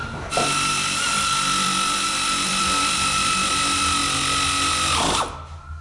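Power ratchet spinning down a brake hose banjo bolt on a brake caliper: a steady high whir that runs for about five seconds, dips slightly in pitch as the bolt seats, then cuts off.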